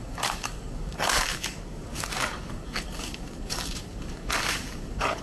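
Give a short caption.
Irregular crunching and crackling, about fifteen sharp snaps spread unevenly over faint background hiss.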